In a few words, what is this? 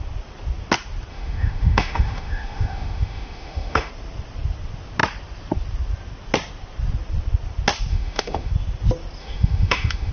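machete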